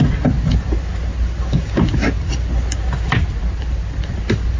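A few faint, scattered plastic clicks and taps as a blend door actuator and its gear are handled behind the dashboard, the sharpest click a little past three seconds in.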